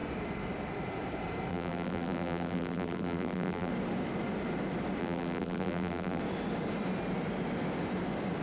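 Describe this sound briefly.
Moscow Metro 81-740/741 articulated train braking into the station, its traction drive whine falling in pitch with a thin high squeal.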